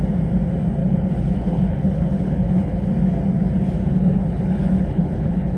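A steady low hum of background noise, unchanging, with no other sound standing out.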